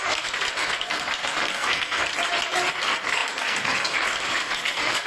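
Small audience applauding steadily, a dense even clapping with a few faint voices mixed in.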